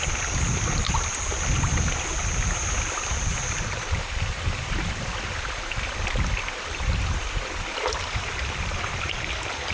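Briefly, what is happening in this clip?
Shallow rocky stream trickling, with water sloshing, small knocks and an uneven low rumble as hands search the streambed for snails.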